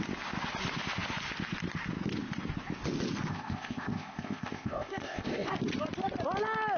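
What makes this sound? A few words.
gunfire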